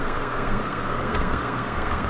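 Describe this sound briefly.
Computer keyboard keystrokes: scattered, faint key clicks.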